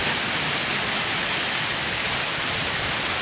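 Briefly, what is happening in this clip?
Torrential rain pouring down in a severe wind storm, a loud steady hiss.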